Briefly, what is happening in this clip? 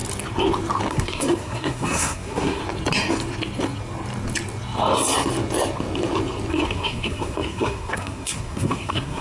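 Close-miked chewing and crunching, mouthful after mouthful, as battered crispy fried pork (guo bao rou), rice and eggplant are eaten; a few louder crunches come spaced through.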